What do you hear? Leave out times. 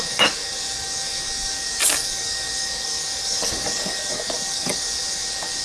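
Metal parts and tools set down and handled on a wooden tabletop: a few sharp knocks.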